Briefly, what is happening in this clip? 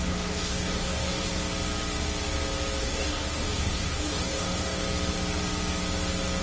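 Low, steady electrical mains hum with hiss: the noise floor of a silent film's soundtrack.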